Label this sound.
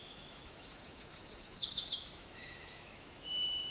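bird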